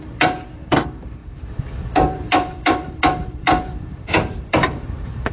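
Hammer blows on steel at the upper ball joint of a Ford F-150's front suspension, about ten strikes in quick succession, each with a short metallic ring, to drive the ball joint stud loose from its taper with the nut left on its last threads.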